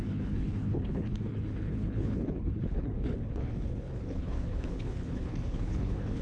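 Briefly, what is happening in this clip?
Motorbike engine running as it is ridden.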